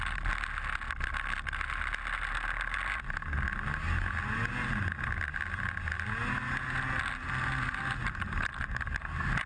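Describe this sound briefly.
Snowmobile engine running under way, its pitch rising and falling over and over as the throttle is worked, with a constant rattle over it and a few sharp knocks.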